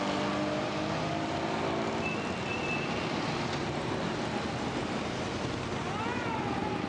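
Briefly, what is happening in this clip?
Harley-Davidson V-twin motorcycles riding past at low speed, engines running steadily one after another.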